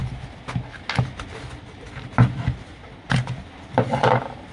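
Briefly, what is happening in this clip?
Cordless power driver backing out the case screws of a lithium battery pack.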